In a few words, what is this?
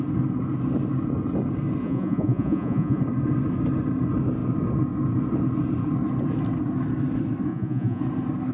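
motor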